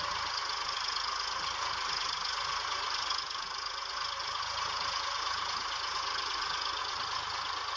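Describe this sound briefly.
Massey Ferguson 260 tractor's three-cylinder diesel engine running steadily while it powers the mounted excavator arm digging sand.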